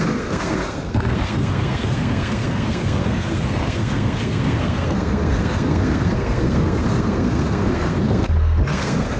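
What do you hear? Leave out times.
BM-21 Grad multiple rocket launcher firing a salvo.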